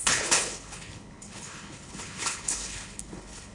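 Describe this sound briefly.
Clear plastic shrink-wrap being torn off a MacBook Air box and crumpled in the hands: crinkling and rustling in a few short bursts.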